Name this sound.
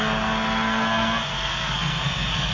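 rally car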